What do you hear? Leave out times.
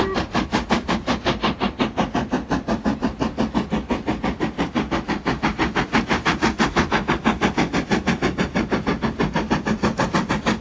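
Steam locomotive of the Jacobite steam train working hard, its exhaust beating in a fast, even rhythm that grows steadily louder.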